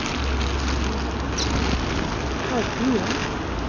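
Outdoor background of a steady low traffic rumble that fades about two seconds in, with faint voices of people. A single short high house sparrow chirp about one and a half seconds in.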